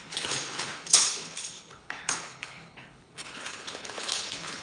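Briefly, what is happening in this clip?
Plastic square counting tiles being taken from a plastic bag and set down on a tabletop one at a time: irregular light clicks and taps, with the bag crinkling in between.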